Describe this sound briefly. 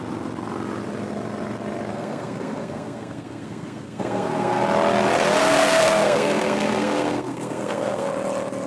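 Harley-Davidson touring motorcycle's V-twin engine running at cruising speed, a steady low drone with road and wind rush.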